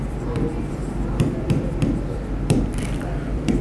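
Marker pen writing on a whiteboard: several sharp taps and short strokes as letters are written, over a steady low hum.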